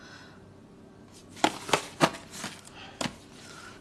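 Irregular sharp knocks and clatters of household objects being handled and shifted about during a search of drawers and shelves: about six in a little over two seconds, starting about one and a half seconds in.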